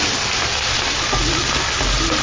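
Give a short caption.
Raw minced meat hitting a hot stainless-steel frying pan and searing.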